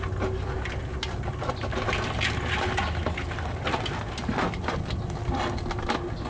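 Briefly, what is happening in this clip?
Scattered sharp clicks and knocks as live mud crabs are handled in a metal pot: shells and claws knock against the metal and scissors snip at them. A low steady rumble runs underneath.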